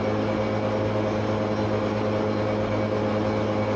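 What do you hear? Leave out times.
Spindle moulder cutting a skirting-board profile.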